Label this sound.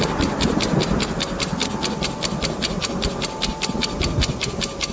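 rumble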